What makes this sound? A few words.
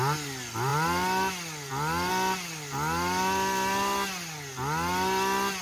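brush cutter engine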